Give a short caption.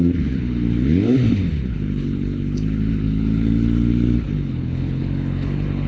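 Suzuki GSX650F's inline-four engine heard from the rider's seat while riding.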